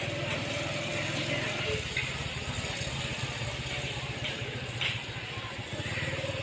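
A steady low engine hum with faint voices in the background.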